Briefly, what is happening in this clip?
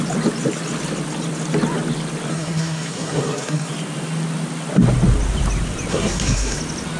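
Low steady hum of a bow-mounted electric trolling motor under scattered knocks on the boat deck.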